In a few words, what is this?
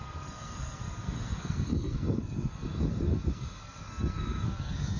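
model airplane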